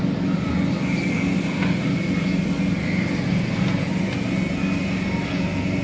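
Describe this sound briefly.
Outdoor city ambience: a steady low hum of engines and traffic.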